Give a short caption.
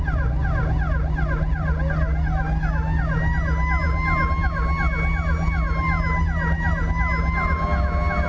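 Emergency vehicle sirens sounding on the move: a rapid yelp siren over a slower wailing tone that falls in pitch.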